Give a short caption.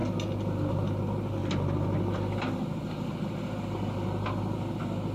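Backhoe loader's diesel engine running steadily under load as the rear bucket swings, dumps mud and digs, with scattered sharp knocks from the bucket and falling clods.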